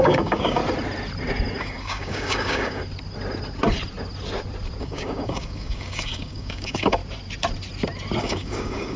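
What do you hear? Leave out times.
Scattered light knocks and clicks of parts being handled and fitted on the truck's cab.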